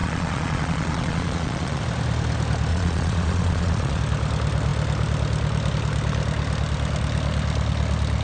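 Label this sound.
airplane engine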